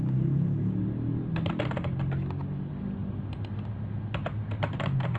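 Typing on a computer keyboard in three short bursts of keystrokes, with a low hum underneath.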